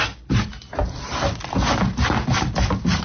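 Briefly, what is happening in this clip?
Irregular rustling and scraping of hands working loose potting substrate in and around a small pot.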